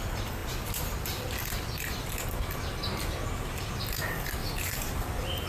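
A cat chewing crunchy food: a faint, irregular run of short crisp clicks and crunches.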